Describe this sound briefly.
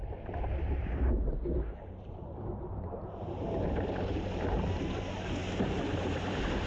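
Ocean water sloshing around a surfboard-mounted action camera, with wind on the microphone.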